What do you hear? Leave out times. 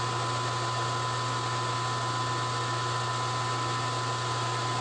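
A few sharp clicks and knocks of metal parts at the vise.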